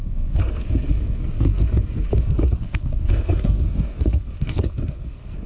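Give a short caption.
Commencal Meta Power SX e-bike descending a dirt trail: a steady rumble of wind buffeting the microphone and tyres rolling on the dirt, with frequent short rattles and knocks as the bike goes over bumps.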